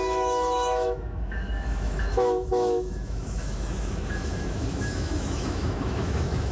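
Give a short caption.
CN freight locomotive's air horn sounding a long chord.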